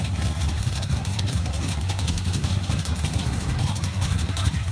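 Chevrolet S10 pickup's drag-race engine idling loudly and steadily at the starting line: a low rumble that holds at one level with no revving.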